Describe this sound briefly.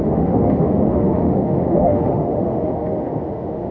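Steady rushing of ocean surf breaking on the shore, mixed with wind buffeting the camera microphone, with a few brief faint pitched sounds on top.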